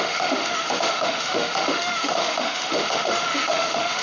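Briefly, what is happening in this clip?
Several small 3D-printed battery-powered rocking walker robots walking together: their small electric motors whir steadily under a dense, uneven clatter of plastic clicks and taps as the legs rock and the feet strike the counter.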